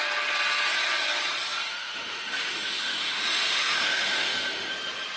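A machine running steadily, a high whine of several thin tones over a constant hiss.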